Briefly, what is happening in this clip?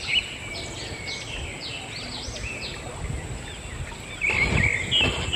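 Birds chirping: a quick run of short whistled notes that rise and fall, over the low steady rush of a shallow, fast stream.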